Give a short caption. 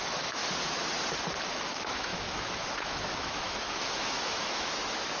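Steady outdoor background hiss.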